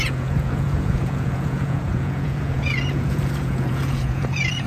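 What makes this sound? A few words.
seabird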